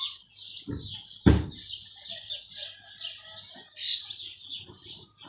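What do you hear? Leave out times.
Birds chirping and twittering at intervals.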